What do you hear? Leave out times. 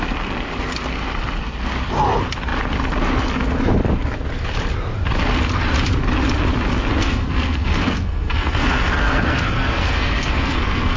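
Wind rushing and buffeting over a bike-mounted or helmet camera's microphone as a mountain bike descends, with tyres rumbling over rock, a steady loud rush that briefly drops out a few times.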